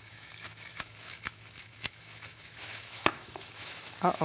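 A few light, sharp clicks of a utensil against a glass bowl and plate, with faint rustling of plastic gloves, as a sticky carob-date mixture is scooped out.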